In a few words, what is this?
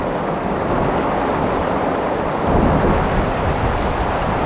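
river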